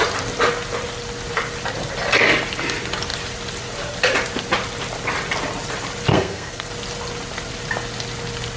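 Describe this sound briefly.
Chorizo and onion frying in a white nonstick pan: a steady sizzle broken by scattered sharp crackles and pops, over a faint steady hum.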